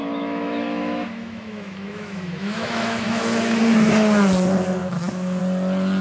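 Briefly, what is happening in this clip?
Race car engine at full throttle climbing a hill-climb course, getting louder as it approaches, its pitch dropping briefly at gear changes. It is loudest as the car passes close by.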